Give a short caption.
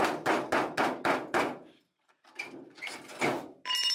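Screwdriver work on a washing machine's plastic top frame.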